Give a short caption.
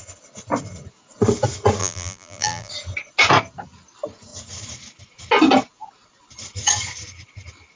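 A metal fork scraping and knocking the last of a marinade out of a mixing bowl into a frying pan of chicken. Irregular bursts of scraping are broken by sharp clinks.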